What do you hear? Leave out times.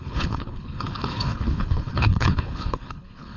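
Hammer driving a nail into a wooden deck board.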